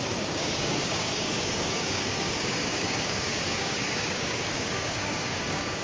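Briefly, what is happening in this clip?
Waterfall.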